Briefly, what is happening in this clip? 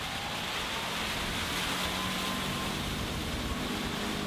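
2008 Rinker 230 Atlantic's Volvo Penta 5.0 GXi V8 sterndrive running at speed, its engine note rising as the boat accelerates onto the plane.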